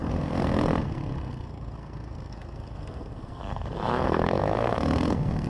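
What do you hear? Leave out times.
Motocross dirt bike engine under hard riding, its pitch rising and falling several times as the throttle is opened and closed, with wind rumble on the microphone.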